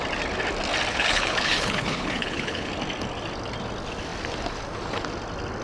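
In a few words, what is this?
traffic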